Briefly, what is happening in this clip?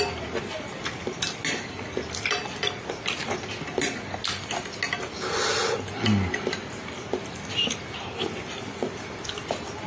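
Metal spoon clinking and scraping against a glass soup bowl as the last of the broth and noodles are scooped out.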